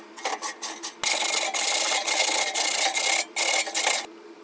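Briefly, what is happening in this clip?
Sheet-metal cutting: tin snips shearing through a steel can lid in loud, crunchy bursts with scattered clicks.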